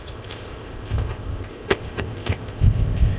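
Honey bees buzzing around an opened hive, a steady hum, with a single sharp knock about halfway through.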